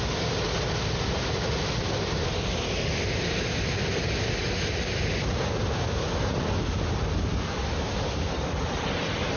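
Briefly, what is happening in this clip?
Steady rush of water from the Harvalem waterfall, which is in good flow.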